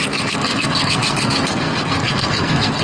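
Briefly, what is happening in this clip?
Fishing reel being cranked to retrieve a cast lure, its gears giving a fast, even, rasping tick.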